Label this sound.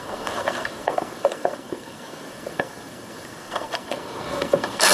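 bar clamp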